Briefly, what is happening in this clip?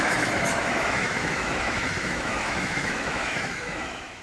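Regional train of double-deck coaches hauled by an electric locomotive passing close by at speed.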